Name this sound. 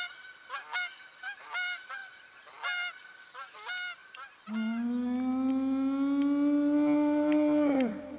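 goose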